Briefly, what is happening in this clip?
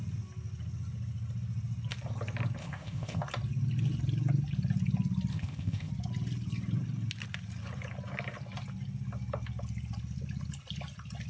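Tap water running into a plastic basin of water while clams are scrubbed together by hand, their shells clicking and knocking against each other.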